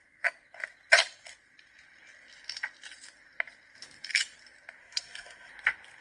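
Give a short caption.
Hard-boiled eggshells cracking as an egg is pressed and rolled under the palm on a metal tray.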